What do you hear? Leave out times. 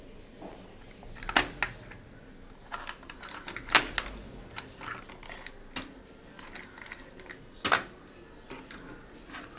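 12-gauge shotgun shells clicking against each other and the tray as they are picked up and stood on end, brass heads tapping: irregular small clicks with a few louder knocks.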